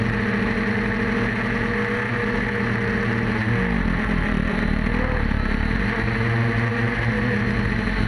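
Multirotor drone's motors and propellers buzzing steadily in flight, as heard by the camera on board, with the pitch changing about three and a half seconds in and again a few seconds later as the motor speeds change.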